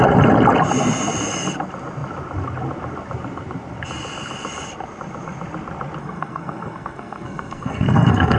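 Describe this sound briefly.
Scuba diver breathing through a regulator underwater.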